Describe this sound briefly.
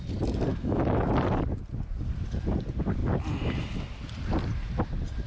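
Wind buffeting the microphone of a body-worn camera: a heavy, gusty rumble, broken by short knocks and rustles of handling.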